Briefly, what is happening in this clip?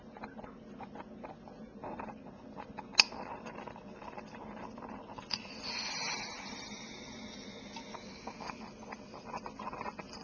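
Oxyhydrogen (HHO) torch flame crackling with many small pops as it cuts into a metal can.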